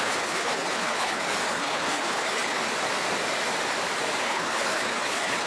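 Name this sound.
waterfall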